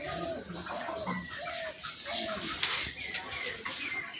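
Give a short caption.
Birds calling: a run of short chirping calls, many of them falling in pitch.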